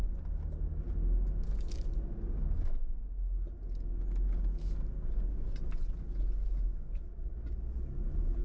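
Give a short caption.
Off-road vehicle's engine pulling slowly up a rocky trail climb: a steady low rumble with the engine note rising and falling. Frequent small clicks and knocks run through it as the vehicle crawls over rock.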